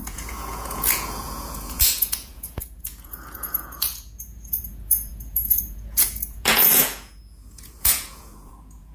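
Small metal clicks and rattles of a key being put into and worked in an Abus Pfaffenhain brass padlock, the lock and key handled in the hands. The loudest is a short clatter about six and a half seconds in, with another sharp click a second later.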